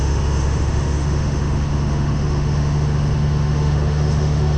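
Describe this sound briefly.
Cummins ISX diesel of a 2008 Kenworth W900L pulling through the gears, heard from inside the cab.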